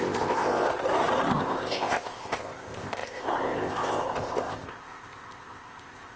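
Skateboard rolling, its wheels rushing over hard ground, with several sharp clacks of the board about two to three seconds in. The sound cuts off abruptly near the end, leaving a low steady hiss.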